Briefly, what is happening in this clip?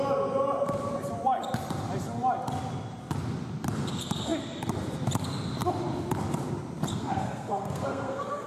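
Basketball dribbled on a hardwood gym floor, with irregular sharp bounces, under people talking.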